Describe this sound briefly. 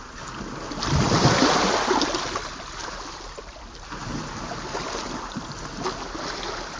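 Water sloshing and splashing around kayaks in several surges.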